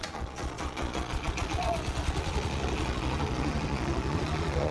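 A motor engine running close by, starting right at the beginning with a fast, even pulsing that grows louder and settles into a steady drone after about three seconds.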